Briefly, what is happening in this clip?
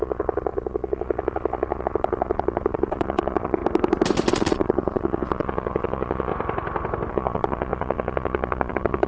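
UH-1 Huey helicopter's rotor beating in a fast, steady thump with a steady whine, growing gradually louder.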